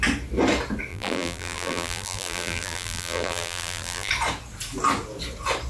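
Close-miked chewing and mouth sounds of someone eating, irregular and wet, several a second.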